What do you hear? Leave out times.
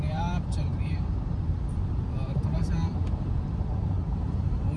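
Steady low road and engine rumble inside a Toyota SUV cruising at highway speed, about 118 km/h, under a man's talking.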